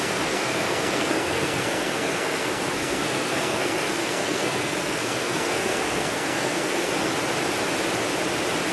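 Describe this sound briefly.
Heavy rain pouring steadily: a constant, even hiss with no let-up.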